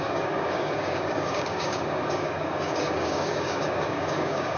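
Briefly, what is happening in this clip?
Plastic cling wrap crinkling in irregular bursts as it is handled. Under it runs a steady machine hum, like a kitchen fan.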